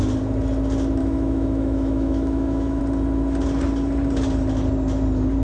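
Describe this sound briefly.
Alexander Dennis Enviro200 Dart single-deck bus's diesel engine and drivetrain droning as heard inside the passenger saloon.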